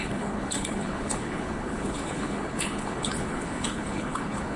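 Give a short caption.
A person eating rice and fish with their hands.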